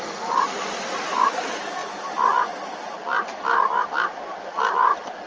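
About ten short animal calls, singly and in quick pairs, coming closer together in the second half, over a steady hiss.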